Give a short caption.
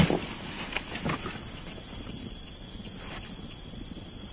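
Steady chirring of insects in two unbroken high-pitched bands, with a few soft knocks and rustles of someone moving about among wooden logs.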